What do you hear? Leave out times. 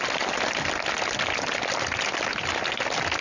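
Many schoolchildren clapping their hands together in steady, continuous applause.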